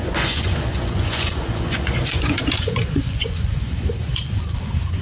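An insect chirping in an even, quick pulse of about five chirps a second, over a low outdoor rumble with a few faint clicks.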